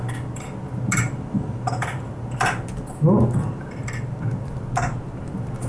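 Irregular sharp clicks and taps of plastic and metal parts as hands work cables and connectors inside an open desktop PC case, over a faint steady low hum.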